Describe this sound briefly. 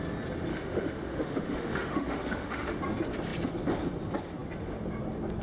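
SEPTA Kawasaki light-rail trolleys rolling on street track.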